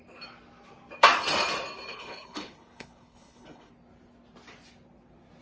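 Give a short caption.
Loaded barbell racked onto the steel hooks of a power rack.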